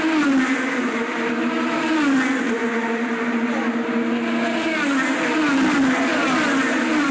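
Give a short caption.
IndyCar race cars passing one after another on a street circuit, their high-pitched engines running hard with notes that climb and fall in pitch as they accelerate and slow. There is hardly a break between cars.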